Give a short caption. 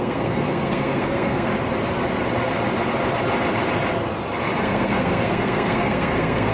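LNER A3 Pacific 60103 Flying Scotsman, a three-cylinder steam locomotive, working hard as it approaches with its train.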